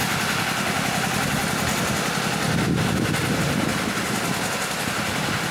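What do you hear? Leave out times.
Small single-cylinder diesel engine of a Kubota KRT 140 tractor running steadily under load as it pulls a plastic-mulch laying implement.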